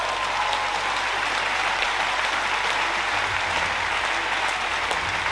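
Arena crowd applauding steadily as a badminton match ends on its final point.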